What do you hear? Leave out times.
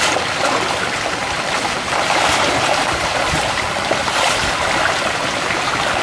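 A crowd of pangasius catfish splashing and churning at the pond surface in a feeding frenzy.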